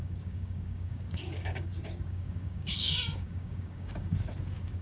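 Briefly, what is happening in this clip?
A mouse-in-ball cat toy giving off short, bright, very high-pitched rattling bursts in irregular clusters as a kitten bats it around, with a few sharp knocks.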